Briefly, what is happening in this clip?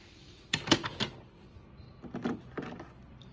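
Handling noises of diecast toy cars being moved between plastic trays of coloured water.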